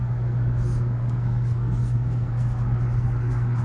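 Dry-erase marker drawing and writing on a whiteboard: a series of short, faint squeaky strokes over a steady low hum.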